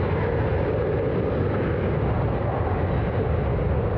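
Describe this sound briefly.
Jet engine noise from a departing Boeing 737, a steady rushing sound with a faint steady whine.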